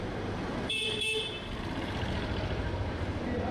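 A vehicle horn gives two short, high-pitched beeps about a second in, over a steady hum of street and crowd noise.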